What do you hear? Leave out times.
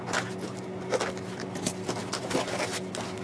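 A small cardboard box handled and opened by hand: scattered taps, clicks and scratchy rustles of cardboard and packing.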